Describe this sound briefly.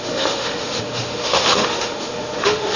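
Nylon fabric of a Deuter ACT Trail 28 SL backpack rustling and scuffing in a run of short, irregular handling noises as gear is pushed down into its top opening and the top drawcord is pulled up.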